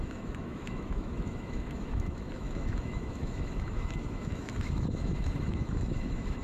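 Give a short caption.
Wind buffeting the microphone: a steady, gusting low rumble.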